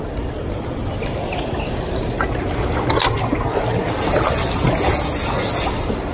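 Small waves lapping and splashing against the rocky shore over a steady low rumble, with a single sharp click about halfway through.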